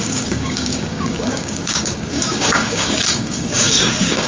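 Close-up eating sounds: rice and chicken curry mixed by hand on steel plates and chewed, with wet squishing and several short sharp clicks, the loudest about two and three seconds in.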